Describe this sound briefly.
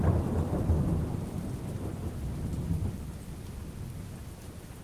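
Steady rain with rolling thunder.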